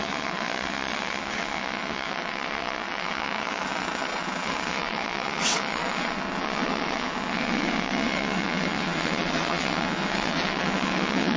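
Road traffic heard from inside a vehicle in slow, dense traffic: engines running and tyre noise, growing a little louder in the last few seconds.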